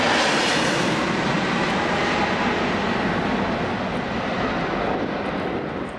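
Jet airliner engines at go-around thrust as a Boeing 767-300ER with Pratt & Whitney PW4060 turbofans passes overhead and climbs away after an aborted landing. A loud, steady jet noise with a faint fan whine, fading and losing its high hiss as the aircraft recedes.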